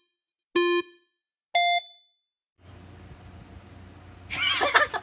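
Film-leader countdown beeps: a low beep, a second low beep about a second later, then a single higher-pitched beep. After these comes a steady low room hum and a brief burst of voice near the end.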